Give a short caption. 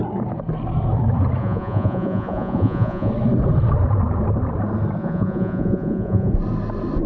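Underwater wet welding.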